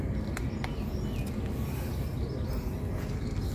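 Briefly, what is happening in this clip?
Outdoor background noise: a steady low rumble, with scattered light clicks and footsteps as someone walks around the boat trailer.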